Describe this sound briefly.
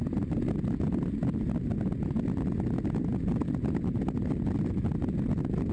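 Race car's engine running hard at speed, heard loud and steady from a hood-mounted onboard camera with heavy wind buffeting on the microphone.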